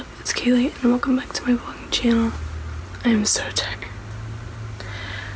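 A teenage girl whispering softly to the camera, in short phrases. A low steady hum comes in about halfway through.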